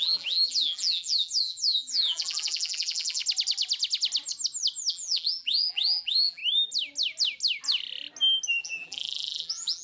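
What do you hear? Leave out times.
Yellow domestic canary singing.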